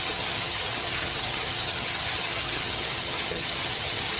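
Beef burger patties and onions sizzling steadily on a Blackstone flat-top griddle, over a low steady hum.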